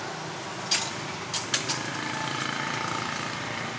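A small engine running steadily in the background, with a few sharp clicks about a second in and again shortly after.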